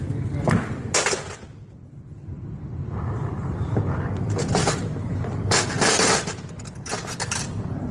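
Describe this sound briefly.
Metal tools and fittings clinking and knocking as refrigeration repair gear is handled, in scattered sharp taps.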